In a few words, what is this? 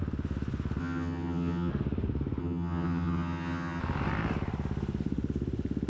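dirt bike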